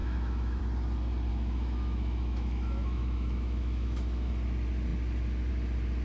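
Parked soft-serve ice cream truck running with a loud, steady low drone that holds the same pitch throughout, the sound of the truck kept running to power its soft-serve machines.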